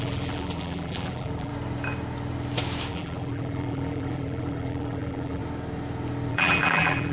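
Sugar-coated cashews dropped into a glass bowl, giving a few light clicks and then a sharp cluster of clinks near the end. A steady low hum runs underneath.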